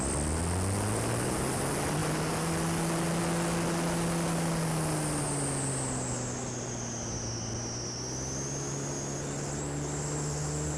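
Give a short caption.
Beast 60E electric RC aerobatic plane's motor and propeller heard from on board, with a rushing air noise.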